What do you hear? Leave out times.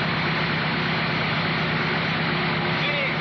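Dune buggy engine running steadily at idle, a constant hum under a wash of noise, with people's voices talking over it a few times.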